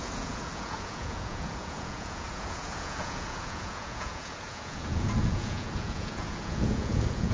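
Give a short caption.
City street ambience in a snowstorm.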